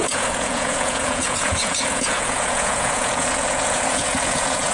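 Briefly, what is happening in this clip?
Chillies and herbs frying in oil in an aluminium wok, a steady sizzle.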